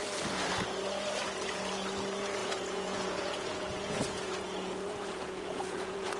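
A boat engine runs with a steady hum, over a hiss of wind and water.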